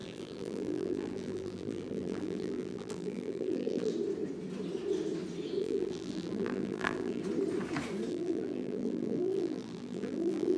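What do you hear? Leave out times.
Buchón Gaditano pouter pigeons cooing, many birds at once, so the low coos overlap without a break. Faint short higher chirps and a few light clicks come over the top now and then.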